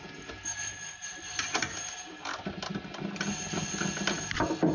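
Hand tool clicking and scraping on metal as the front screws of an Ideal Logic boiler's burner assembly are undone: a string of small irregular clicks, with one sharper click near the end.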